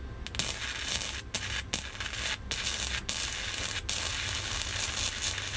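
Wire-feed welder arc crackling and hissing as a small metal tab is tack-welded onto a headlight bracket. The arc strikes about half a second in and breaks off briefly a few times in the first four seconds, then runs on steadily.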